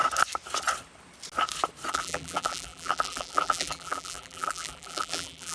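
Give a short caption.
Stone roller rolled and ground back and forth on a flat stone slab (shil-pata), crushing garlic cloves.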